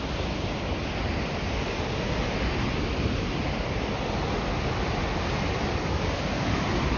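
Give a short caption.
Steady rush of whitewater pouring over Star Falls and churning in the plunge pool, with wind rumbling on the microphone.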